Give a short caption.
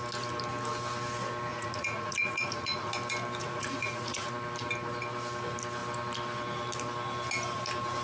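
A metal spoon scraping and tapping against the inside of a ceramic mug of mashed avocado.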